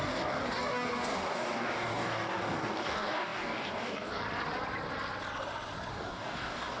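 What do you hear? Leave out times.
Westland Sea Lynx helicopter flying and manoeuvring overhead: steady rotor noise and the whine of its twin turboshaft engines.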